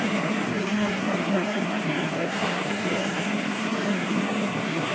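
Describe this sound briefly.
Shredder-type livestock fodder chopper running steadily while it cuts green fodder.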